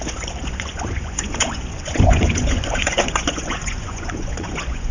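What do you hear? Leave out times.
Water splashing and slurping at a pond surface as koi crowd and gulp at the top while black swans dip their bills in among them.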